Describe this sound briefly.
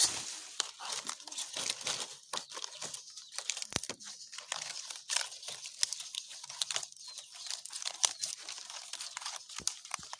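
Coconut palm leaflets rustling and crackling as they are handled, bent and woven by hand.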